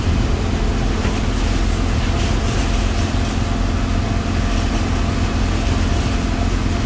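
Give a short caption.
Engine and road noise heard inside the cab of a GMC step-van delivery truck under way: a steady, loud low drone from the engine and tyres.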